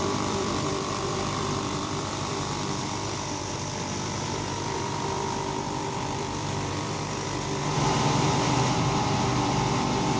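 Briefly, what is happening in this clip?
Paper tube polishing machine running.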